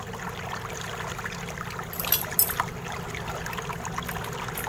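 Tweezers prying the keyboard of a Lenovo IdeaPad E10-30 netbook out of its frame: a few faint light clicks about two seconds in, over a steady low hum.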